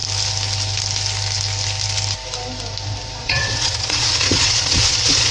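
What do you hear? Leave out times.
Soaked, drained kalijira rice sizzling as it fries in ghee with whole spices, stirred with a wooden spoon that scrapes and taps the pot.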